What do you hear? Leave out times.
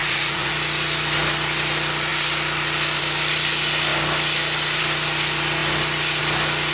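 Pressure washer running, its water jet hissing against log walls.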